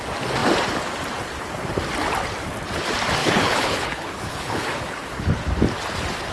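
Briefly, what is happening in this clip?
Sea surf and wind on a beach.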